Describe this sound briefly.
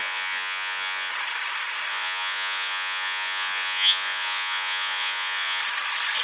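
Shopsmith Mark V spinning a grinding wheel with a steady hiss.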